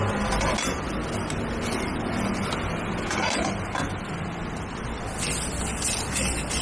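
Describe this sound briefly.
Sharp clinks and knocks of hard objects being handled at a food stall.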